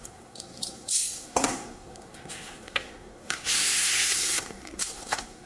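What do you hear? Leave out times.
Hands handling a vinyl LP and its packaging.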